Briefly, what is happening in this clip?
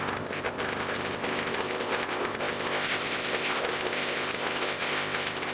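Steady rushing wind noise on the microphone of a skier's camera during a fast run, mixed with the hiss of skis sliding over groomed snow.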